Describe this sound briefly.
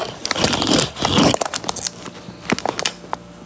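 Handling noise from a phone being picked up and repositioned.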